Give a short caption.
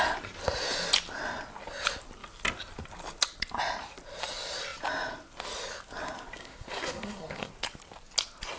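Close-miked eating sounds of two people chewing rice, curry and fried pakora, with many small wet mouth clicks.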